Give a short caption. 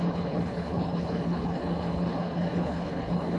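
Steady machine hum: a constant low drone with an even whirring noise over it, unchanging throughout.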